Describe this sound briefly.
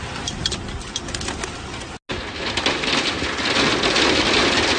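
Hail and rain hitting a window and its ledge: scattered sharp ticks of hailstones over a steady patter.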